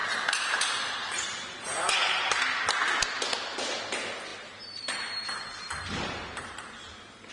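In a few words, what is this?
table tennis ball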